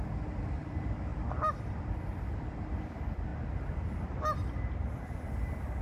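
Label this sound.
goose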